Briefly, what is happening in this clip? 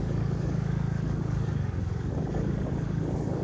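A motor vehicle's engine running steadily at an even pitch.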